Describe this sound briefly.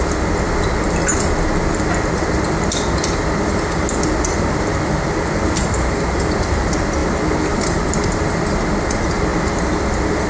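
Wood fire burned down to glowing embers on a fireplace grate, faintly crackling with a handful of sharp pops over a faint steady hiss.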